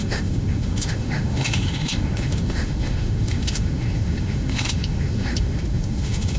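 Scattered light metallic clicks and clinks of a spanner and a nut and bolt against the thin painted steel mounting strips of a 2-foot satellite dish as a bolt is fitted, the sharpest two about one and a half seconds in. A steady low rumble runs underneath.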